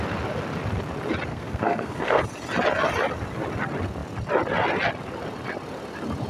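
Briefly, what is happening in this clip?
Car driving on a wet road: engine and tyre noise that rises and falls unevenly.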